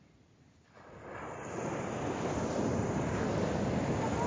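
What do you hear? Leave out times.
Ocean surf breaking and washing up the beach.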